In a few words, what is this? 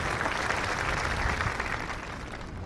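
crowd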